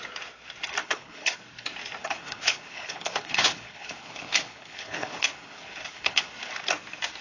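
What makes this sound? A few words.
knitting machine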